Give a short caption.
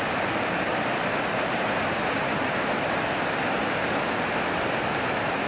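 Water pouring over a low river weir and churning in the whitewater below: a steady, even rush.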